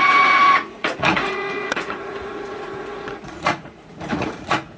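Canon Pixma MG3650 inkjet printer's motors whining as its mechanism works through a job. A high whine stops abruptly about half a second in, a clack follows, then a lower whine runs for about two seconds, and a few separate clicks and clunks come after. The owner puts this working to the freshly installed ink cartridges circulating ink through the system.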